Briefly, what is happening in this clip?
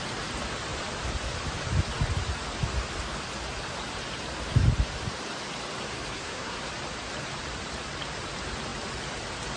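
Heavy rain falling steadily in a thunderstorm, a constant hiss of downpour.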